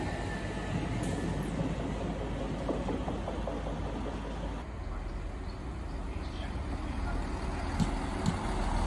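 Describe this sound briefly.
A Class 377 Electrostar electric unit pulls away.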